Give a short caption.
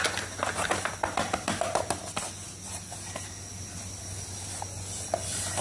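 Hands handling and opening a hard-plastic parrot-shaped toy makeup compact: scattered clicks, taps and light rubbing of plastic in small clusters, over a low steady hum.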